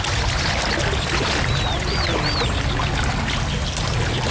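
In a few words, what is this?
wind and water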